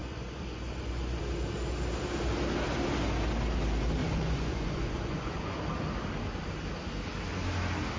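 Vehicle engine rumble and road noise, swelling to its loudest about three and a half seconds in and then easing off, like a vehicle passing close by.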